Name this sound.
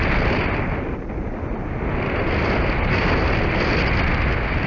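wind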